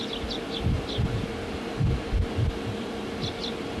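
Small birds chirping in short high calls, a few in quick succession near the start and again near the end, over irregular low rumbles and a faint steady hum.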